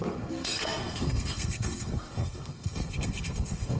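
Handling noises on a work table: light rubbing with scattered clicks and clinks of utensils, the loudest a single sharp click about two-thirds of a second in.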